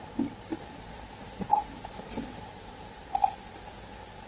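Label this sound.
mouse click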